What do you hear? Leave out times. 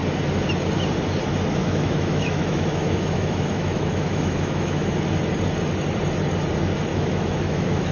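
Steady low rumble of vehicle noise, even in level throughout, with its weight in the low range.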